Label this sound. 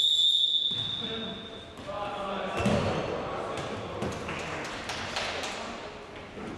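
futsal game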